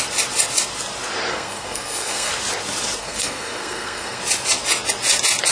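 A foam sponge dabbing ink onto cardstock bird cutouts: quick light pats, about six a second, in a run at the start and again near the end, with a softer rubbing in between.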